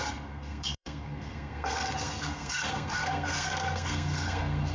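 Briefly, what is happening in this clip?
Metal spoon rubbing and scraping across a hot metal pizza pan in repeated strokes, spreading oil over the pan.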